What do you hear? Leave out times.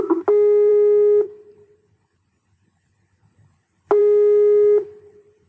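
Telephone call being placed: a quick run of about six short dialing beeps.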